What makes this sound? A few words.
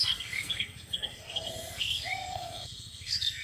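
bird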